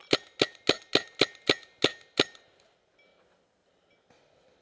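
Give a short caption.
Running footsteps crunching through dry leaves and pine needles.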